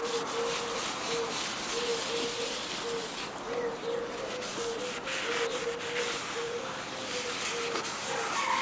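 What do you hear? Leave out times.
Gloved hands rubbing and buffing an oil finish into an olive wood burl and epoxy resin tabletop: a continuous scrubbing, swishing friction noise as the palms work over the surface.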